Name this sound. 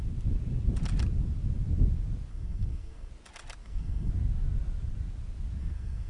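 camera shutter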